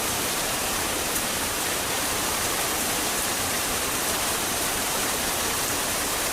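Steady, even hiss with two faint ticks, one about a second in and one about three seconds in.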